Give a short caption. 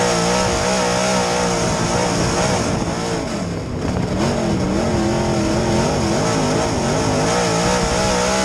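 Dirt Super Late Model race car's V8 engine at racing speed, heard from inside the cockpit.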